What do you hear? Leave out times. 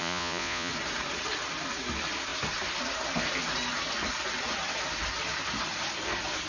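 A stream of water pouring into a large fish tank and splashing steadily onto the water surface, as the tank is refilled with fresh water after half of it was drained.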